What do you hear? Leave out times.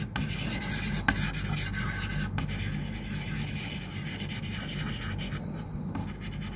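A black drawing stick scratching and rubbing across textured paper in short, continuous strokes, faint, with a few small taps, over a steady low hum.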